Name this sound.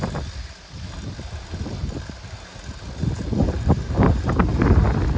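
wind noise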